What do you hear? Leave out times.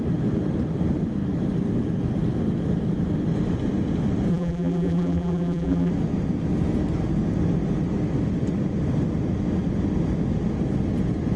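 Steady cabin noise of a jet airliner rolling on the ground before take-off, heard from a window seat over the wing: an even engine drone and rumble that stays level, with no spool-up.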